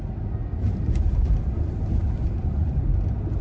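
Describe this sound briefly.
A vehicle travelling along a road: a steady low rumble of road and engine noise, with a few faint clicks.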